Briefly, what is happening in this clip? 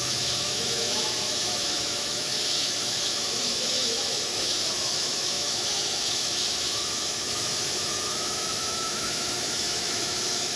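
A damp dressing stick swept up and down against a polishing wheel spinning in a granite CNC machine's spindle: a steady hiss with faint wavering whines underneath.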